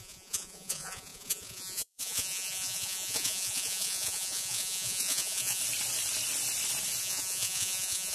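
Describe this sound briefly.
A metal spatula stirring vegetables in curry sauce in a metal pot, with irregular clinks and scrapes against the pan.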